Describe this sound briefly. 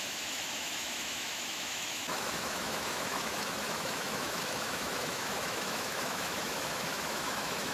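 A small rocky stream and its little cascades rushing and splashing over boulders, a steady watery noise.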